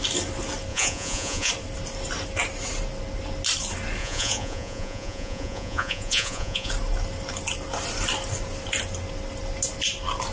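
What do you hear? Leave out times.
Close-up biting and chewing of a crisp-crusted flatbread sandwich filled with vegetables (cai jia mo).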